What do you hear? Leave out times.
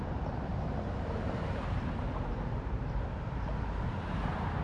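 Downtown street traffic: a steady low rumble with several cars passing one after another, each swelling and fading.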